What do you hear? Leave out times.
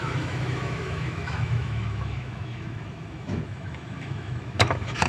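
Steady low background rumble.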